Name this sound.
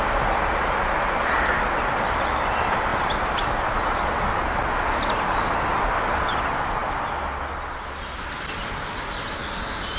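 crow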